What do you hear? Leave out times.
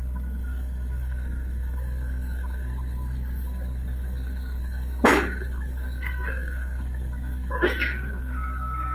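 Truck-mounted borewell drilling rig running with a steady low drone. Sharp knocks come at intervals.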